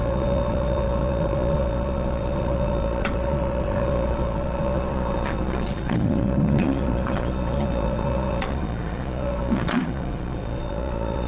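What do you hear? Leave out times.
JCB 3DX backhoe loader's diesel engine running steadily under hydraulic load while the backhoe arm digs earth. Sharp metal clanks and knocks from the bucket and arm come now and then.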